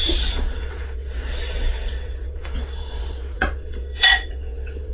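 Two soft breathy sniffs, then a couple of light clicks and one sharp ringing clink about four seconds in: a metal ladle knocking against a glass soup bowl while soup is served.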